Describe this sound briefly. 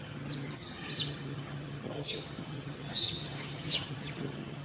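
Baby long-tailed macaque screaming.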